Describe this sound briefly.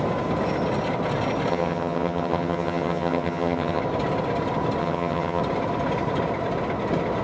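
Diesel locomotive passing close beneath, hauling a train of coaches away, its engine running under load with a steady rumble of wheels and running gear.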